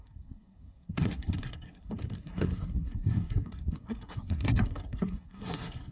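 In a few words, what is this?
boat knocking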